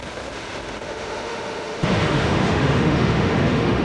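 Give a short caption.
Loud jet noise from an AV-8B Harrier II's Pegasus turbofan as the jet leaves the carrier deck.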